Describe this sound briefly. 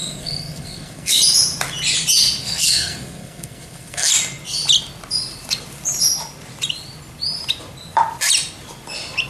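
Young lovebird chicks, about a month old, giving short, high-pitched chirps and squawks, in irregular clusters of quick calls.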